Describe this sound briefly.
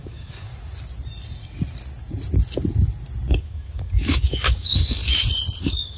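A macaque chewing food close to the microphone: irregular crisp crunches and clicks in two spells, with quieter pauses between.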